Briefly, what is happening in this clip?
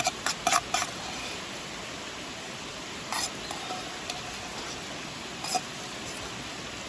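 A metal spoon clinking and scraping against a stainless steel bowl while the last of the curry rice is eaten up.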